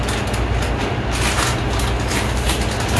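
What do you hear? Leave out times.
Food being put away: rustling packaging and scattered soft clicks and knocks, over a steady low hum.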